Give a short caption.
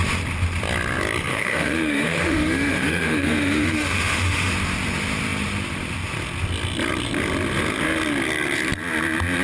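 Kawasaki KX450F motocross bike's single-cylinder four-stroke engine heard on board, revving hard and backing off again and again, its pitch rising and falling with each surge of throttle.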